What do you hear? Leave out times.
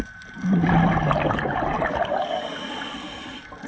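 Scuba diver breathing through a regulator underwater: a high hiss on each inhale.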